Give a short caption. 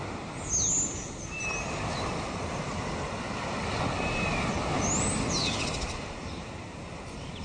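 Sea waves washing ashore.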